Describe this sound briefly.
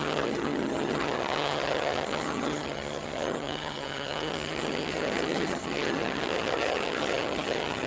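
Yamaha WaveRunner personal watercraft under way.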